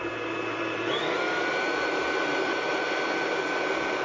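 Kenwood stand mixer running, its whisk beating cream, with a steady motor whine. About a second in it is switched to a higher speed: the whine jumps up in pitch, grows louder and then holds steady.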